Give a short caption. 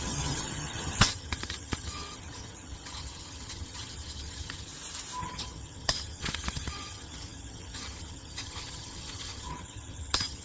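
6 kW fiber laser cutting 16 mm mild steel: a steady high hiss of the assist-gas jet and molten spatter blowing through the cut, with occasional sharp cracks.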